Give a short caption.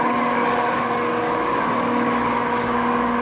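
Steady mechanical drone of paint-shop machinery running without a break: a constant hum with a few held tones over an even hiss.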